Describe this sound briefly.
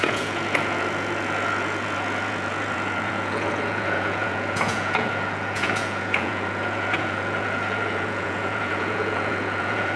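Fully automatic tapping machine running with its vibrating linear feeder and indexing table: a steady low hum and a steady high whine.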